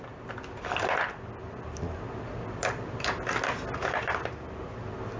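Small old electrical switches clicking and clinking against each other as they are rummaged through in a wooden parts box, in a few short clusters of clicks.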